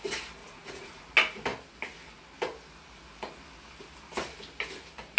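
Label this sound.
spoon and pot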